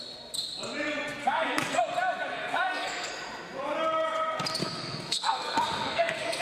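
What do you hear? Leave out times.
Basketball game in a large sports hall: players and onlookers calling and shouting across the court, with a basketball bouncing on the hall floor, all ringing in the hall's echo.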